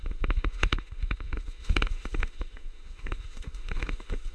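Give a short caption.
Mountain bike descending a dry, rough dirt trail: tyres on loose dirt and leaves, with frequent irregular rattles and knocks as the bike goes over rocks and roots, over a steady low rumble of wind buffeting the camera's microphone.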